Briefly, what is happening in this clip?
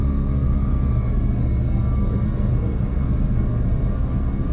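Diamond DA40's engine and propeller running at low power while taxiing, heard inside the cockpit.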